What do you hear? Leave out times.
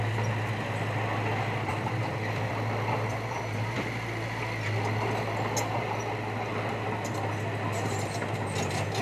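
Diesel engine of heavy construction machinery running steadily with a low hum.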